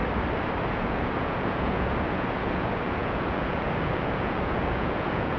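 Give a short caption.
Steady, even hiss of static, with no motor tone or other events in it: the typical audio of an analog FPV video receiver with no microphone signal on the link.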